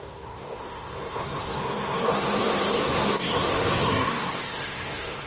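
Yellow self-propelled rail track maintenance machine passing at speed: a rush of engine and wheel noise that builds to a peak as it goes by, with a single sharp clack in the middle, then fades quickly near the end.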